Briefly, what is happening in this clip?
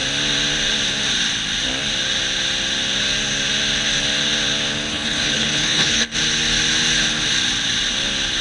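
Yamaha YZ250F dirt bike's four-stroke single-cylinder engine being ridden, revving up and easing off again and again through the gears, with a steady rush of wind over the helmet-camera microphone.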